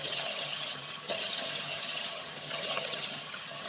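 Kitchen faucet running steadily into the sink while cupped hands scoop water and splash it onto a face.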